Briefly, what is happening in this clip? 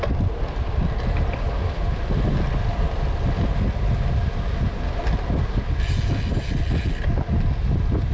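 Wind rumbling over the microphone of a camera on a moving road bike, with tyre and drivetrain noise underneath. A brighter hiss rises and falls away several times.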